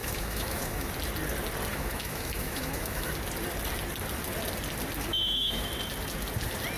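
Referee's whistle blown once, a short shrill blast about five and a half seconds in, signalling play to resume. Before it, a steady outdoor hiss with faint scattered ticks.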